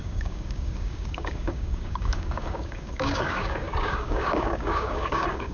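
Metal ladle stirring broth in a large aluminium pot: a few light ticks at first, then from about three seconds in a busier stretch of sloshing and clinks against the pot, over a steady low hum.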